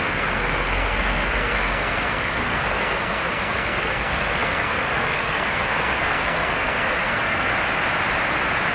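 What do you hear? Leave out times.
Steady rush of a mountain stream in spate, white water tumbling down a steep rocky channel into a fast, muddy river.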